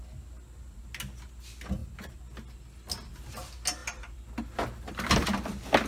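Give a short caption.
Clicks, knocks and rattles of plastic dashboard trim and clips being handled and pulled in a gutted Mazda RX-8 dash.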